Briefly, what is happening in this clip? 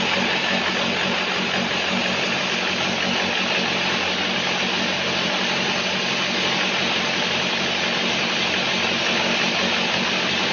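Band sawmill running steadily, its blade cutting lengthwise through a sengon (albasia) log: an even mechanical drone over a low hum.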